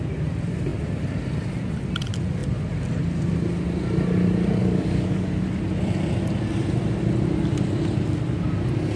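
Low, steady rumble of a motor vehicle engine, with a faint hum that swells slightly in the middle and eases off again.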